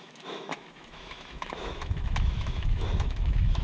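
Mountain bike rolling off along a dry dirt and gravel trail, tyres crunching with scattered clicks and rattles. From about one and a half seconds in, low wind rumble on the camera microphone builds and takes over as the bike picks up speed.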